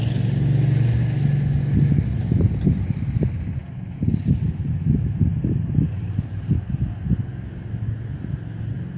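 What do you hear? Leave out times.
Landmaster LM650 UTV's 653cc engine running while the machine stands still, its speed rising and settling a couple of times.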